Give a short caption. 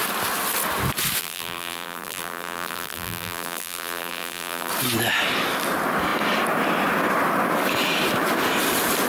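Footsteps through snow-covered dry grass and brush, with dry stems and twigs crackling and snapping underfoot and brushing past.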